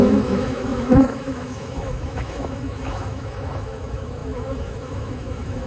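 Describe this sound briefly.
Honeybees buzzing close by around the hive boxes, their pitch wavering as they swell and fade past. A few sharp knocks cut through the buzz.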